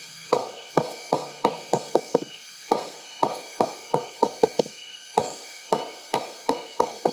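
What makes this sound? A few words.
wooden mallet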